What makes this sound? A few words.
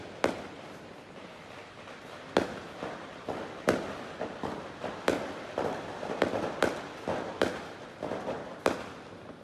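fireworks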